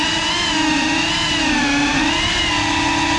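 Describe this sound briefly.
GEPRC CineLog35 cinewhoop's brushless motors and ducted propellers whining in flight.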